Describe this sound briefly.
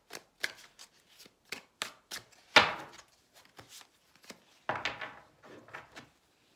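A tarot deck being shuffled by hand: an irregular run of short card snaps and rustles.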